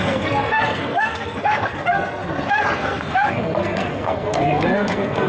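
Horse hooves clopping on stone paving as a horse-drawn carriage passes, over crowd chatter. Through the first half there is a run of about seven short, evenly spaced high calls, a little under half a second apart.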